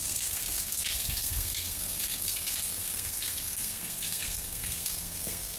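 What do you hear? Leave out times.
Small waterfall trickling down a rock face and splashing onto stone, a steady hiss of water with many quick patters of drops.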